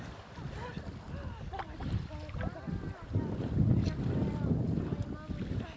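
A person's voice calling out now and then over a low, gusty rumble of wind and water, which is loudest about three and a half seconds in.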